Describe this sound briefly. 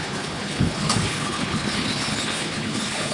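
Small radio-controlled racing cars running on asphalt, their motors whining up and down in pitch as they speed up and slow down.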